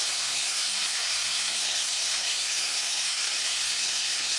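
Wet ginger and chilli paste sizzling steadily in hot mustard oil in a frying pan as it is stirred with a spatula.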